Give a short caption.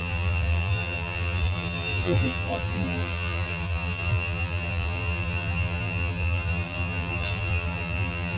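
Forest insects droning steadily.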